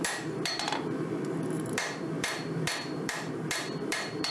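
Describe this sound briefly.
Hand hammer forging a red-hot 5160 steel knife blank on an anvil.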